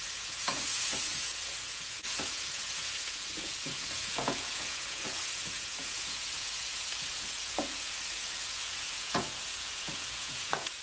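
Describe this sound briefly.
Mushrooms and diced vegetables sizzling as they stir-fry in a non-stick frying pan, a steady hiss.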